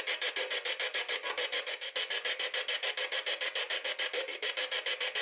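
Spirit box sweeping through radio frequencies: a fast, even chopping of static and broken radio snatches, about eight bursts a second. The operator hears the Dutch words "dat is jou kind" ("that's your child") in it as a spirit's reply.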